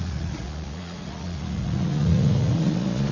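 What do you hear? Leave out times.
Nissan 350Z's 3.5-litre V6 accelerating away. Its exhaust note first runs at low revs.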